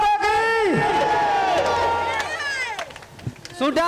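Men in a crowd shouting long, drawn-out cries that fall in pitch at their ends, over crowd noise. The cries die down about three seconds in and start again at the very end.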